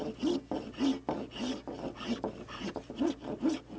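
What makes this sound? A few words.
hand plane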